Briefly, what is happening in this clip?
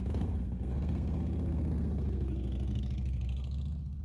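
Big touring motorcycle pulling away.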